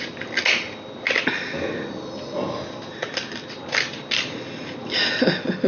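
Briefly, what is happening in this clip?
Kitchen scissors snipping through the shell of cooked king crab legs: a series of sharp, crunching snips, irregularly spaced and sometimes in quick pairs.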